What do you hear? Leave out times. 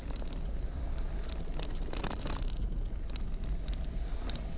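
A vehicle driving on a rough dirt road: a steady loud low rumble of tyres and engine, with scattered knocks and rattles from bumps and stones.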